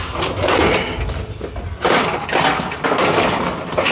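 A handful of short knocks and rustles, about five, spaced irregularly.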